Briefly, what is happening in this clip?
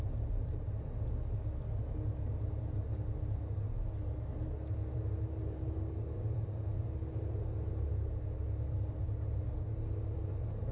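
Sany hydraulic excavator's diesel engine running steadily, heard from inside the operator's cab as the boom and bucket dig.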